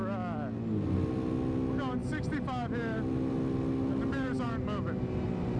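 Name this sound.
motorcycle engine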